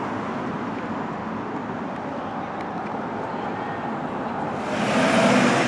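Steady city street traffic noise. Near the end it grows louder as a flatbed tow truck drives past close by.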